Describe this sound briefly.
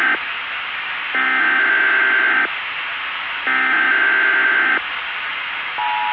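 Emergency Alert System SAME header tones.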